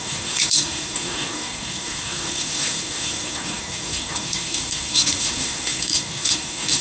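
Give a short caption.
Gloved hands handling a rubber fuel hose, fitting and clamps.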